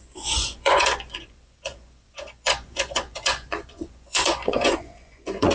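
Clicks and taps of the smart bird feeder's perch being handled and pushed down onto the feeder body to lock it in place, a handful of short sharp clicks spread over several seconds.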